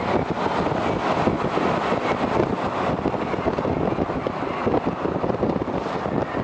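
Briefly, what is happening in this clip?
Road and wind noise of a vehicle moving along a highway, heard from inside at a side window.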